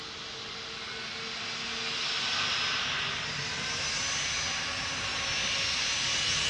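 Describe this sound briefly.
Jet aircraft engines spooling up to high thrust.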